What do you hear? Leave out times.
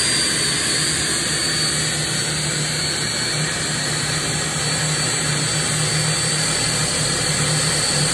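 Turbomeca Turmo III C6 turboshaft engine starting.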